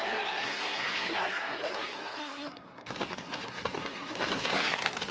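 Zipper on a greenhouse's zippered doorway being pulled open, its pitch wavering with the speed of the pull for about three seconds. A short pause follows, then a run of clicks and rustling.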